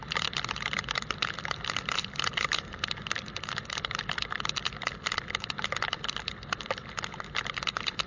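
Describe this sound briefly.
Motorcycle engine running at road speed with wind rushing over the microphone.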